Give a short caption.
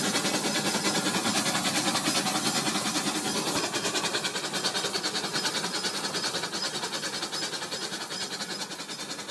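Rail King toy train running, with a steady hissing steam-chuff sound and a fast even ticking.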